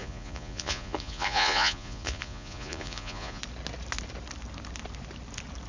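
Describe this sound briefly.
A fork clinking and scraping against a metal pot as pieces of meat are lifted out: a few scattered sharp knocks and a short scrape, over a steady low hum.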